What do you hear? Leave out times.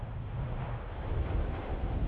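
Jet airliner taking off, its engines giving a deep, loud rumble, with strong wind buffeting the microphone.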